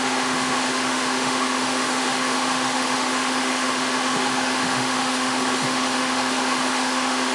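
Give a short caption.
Steady mechanical hum with one constant tone and a soft hiss, unchanging throughout.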